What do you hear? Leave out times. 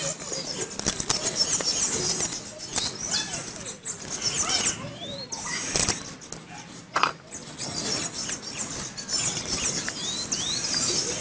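Knife work on moringa drumstick pods: a string of small clicks, scrapes and snaps as the fibrous strings are peeled off and the pods are cut into pieces.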